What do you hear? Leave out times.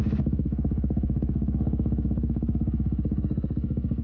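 KTM Duke 125's single-cylinder engine running through an Akrapovic exhaust with a decat link pipe, idling steadily.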